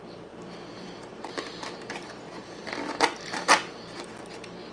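Eating pecan pie with a fork: light clicks and scrapes of the fork against the takeout box, with two louder clicks about three seconds in.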